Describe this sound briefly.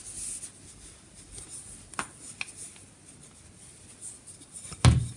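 Wooden knitting needles and chunky wool yarn rustling and clicking softly as stitches are worked by hand.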